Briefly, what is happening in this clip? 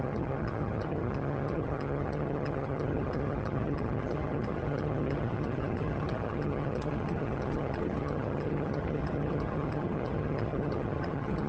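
Steady in-cabin road noise of a car driving in the rain: the engine runs and the tyres hiss on the wet road, with the pitch of the drone shifting slightly as speed changes.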